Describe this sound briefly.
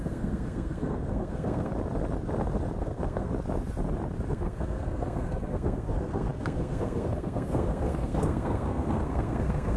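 Steady road and wind noise of a car driving along, heard from inside the moving car.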